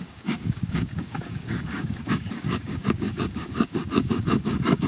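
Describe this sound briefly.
Kitchen knife sawing through a corrugated cardboard box: a quick, irregular run of short scraping strokes as the blade is worked back and forth through the board.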